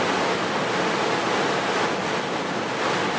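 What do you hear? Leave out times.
Boeing Jetfoil hydrofoil ferry running foilborne at speed: a steady rushing noise from its gas-turbine waterjet propulsion and the spray thrown off behind it.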